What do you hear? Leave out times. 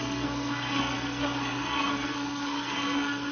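Juico Uno upright slow (cold-press) juicer running: a steady motor hum as its slowly turning screw crushes the produce dropped into the chute.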